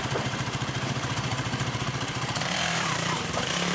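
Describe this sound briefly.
Trials motorcycle engines blipping and revving, the pitch rising and falling as the throttle is worked on rock steps.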